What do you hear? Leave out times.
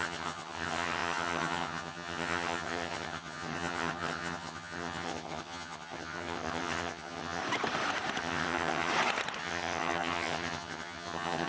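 Ride-on miniature railway train clattering along its track.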